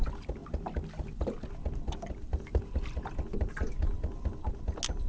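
Water lapping and slapping against a fishing boat's hull, with wind buffeting the microphone: a steady low rumble with irregular small knocks and splashes, and a sharp click near the end.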